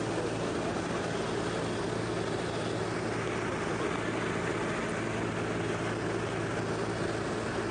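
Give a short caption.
Piper Cherokee's piston engine and propeller droning steadily, heard inside the cabin over a broad rush of air noise during the approach to landing.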